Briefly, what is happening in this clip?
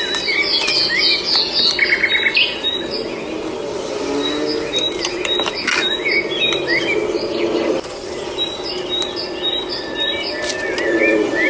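Birds chirping again and again in short calls over a steady low hum.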